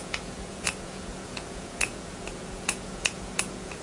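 Small switches in a converted Graflex 2.0 replica saber clamp clicking as they are worked by a thumb: about ten sharp clicks at irregular spacing.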